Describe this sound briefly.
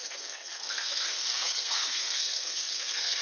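Running water, like a tap left on.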